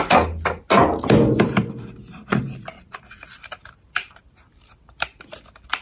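Clatter and rustle of the plastic Eton FRX2 radio being handled, then a few sparse single clicks as its knobs are turned.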